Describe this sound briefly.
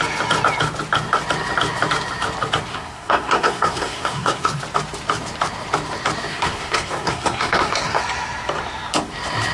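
Rapid ticking, clicking and metal scraping of hand tools and brass fittings being worked into an oil burner's Suntec A2VA-7116 fuel pump while a new oil line is connected.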